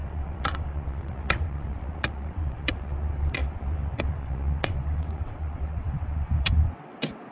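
Steel ice spud jabbed down into pond ice, about ten sharp strikes roughly two-thirds of a second apart, testing the ice's thickness before walking out on it.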